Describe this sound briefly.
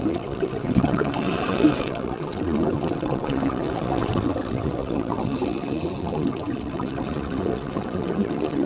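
Underwater sound on a scuba dive.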